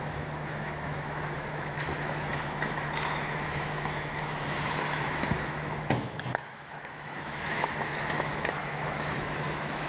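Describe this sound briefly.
Ice hockey play in a rink: skates scraping the ice and scattered sharp clacks of sticks and puck, with indistinct voices over a steady low hum.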